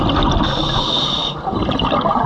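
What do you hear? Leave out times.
A scuba diver breathing through a regulator underwater.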